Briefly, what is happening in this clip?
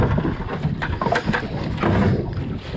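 Wind buffeting the microphone over choppy sea, with irregular slaps and knocks of water against a small boat's hull.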